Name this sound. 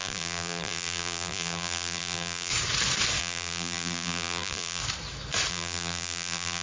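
chopping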